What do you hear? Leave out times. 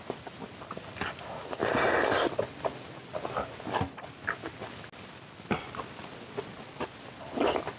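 Close-up eating sounds of a person chewing chicken chow mein and egg curry: wet chewing, lip smacks and sharp mouth clicks scattered through.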